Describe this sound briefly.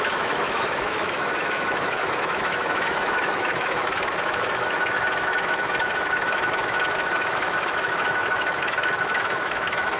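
UTB 650 tractor's four-cylinder diesel engine idling steadily.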